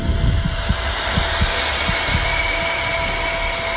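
Sound-design soundscape for the inside of a blood vessel: low, irregular thumping pulses under a steady hiss, with faint held tones.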